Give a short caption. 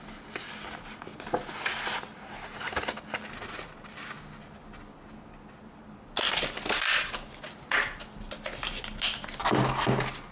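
Stiff paper and card rustling, sliding and tapping as an Apple documentation folder, its paper inserts and the Apple sticker sheet are handled.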